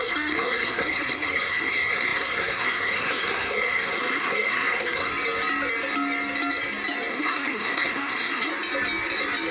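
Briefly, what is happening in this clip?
Large cowbells clanging together in a continuous din, the bells worn on the belts of kurenti, the shaggy sheepskin-costumed figures of Slovenian carnival, jangling as they move.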